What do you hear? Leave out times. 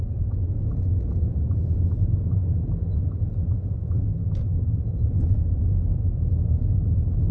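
Car cabin noise while accelerating.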